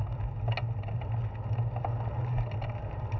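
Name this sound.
wind noise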